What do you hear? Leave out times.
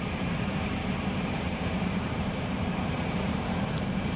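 A John Deere S660 combine harvesting soybeans, its engine and threshing machinery running in a steady drone.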